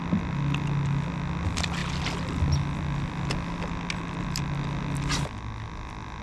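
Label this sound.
fishing reel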